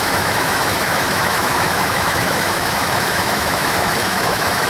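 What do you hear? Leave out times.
Small creek waterfall pouring into a rock pool: a steady rush of falling water.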